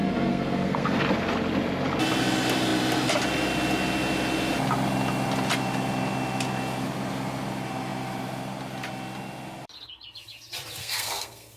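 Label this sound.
excavator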